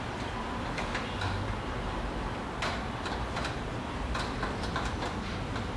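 Irregular light clicks and ticks, a second or less apart, with a louder one about two and a half seconds in, over a steady low hum.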